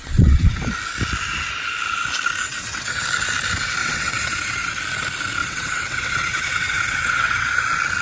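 Remote-control model Swaraj 855 tractor driving over loose dirt, its drive motor and gear train giving a steady high whine. A couple of low thumps come about half a second in.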